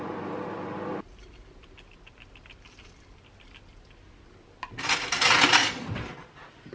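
Microwave oven running with a steady hum that cuts off about a second in. Then the light patter of sesame seeds and fried onions being sprinkled onto a plate of loaded fries, with a louder scattering rattle about five seconds in.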